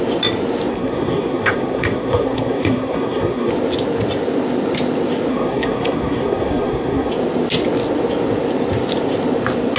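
Plastic rice paddle cutting through and folding sticky sushi rice in a bowl: soft wet squishing with scattered light clicks of the paddle against the bowl, the loudest about seven and a half seconds in, over a faint steady hum.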